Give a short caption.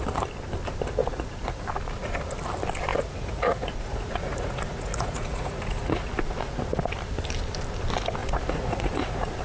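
A person chewing and biting spicy noodles and sambal-coated fried chicken close to the microphone, with many short crunches and clicks.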